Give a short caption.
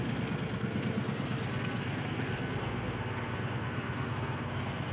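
Small piston engines of light WWII liaison aircraft (L-birds) running steadily as the planes take off and fly low past, a rapid even engine pulse that holds without a break.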